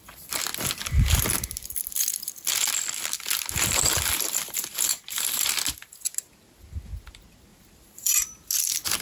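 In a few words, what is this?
jewelry rummaging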